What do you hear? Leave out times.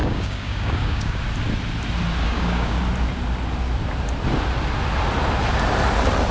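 Steady rain ambience on a wet city street: rain falling on an umbrella held overhead, over a low rumble of wind on the microphone and car traffic.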